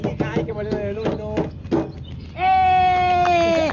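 A man laughing in short bursts, then, at about two and a half seconds in, a long held high-pitched wordless vocal cry lasting over a second, steady in pitch and dipping slightly as it ends.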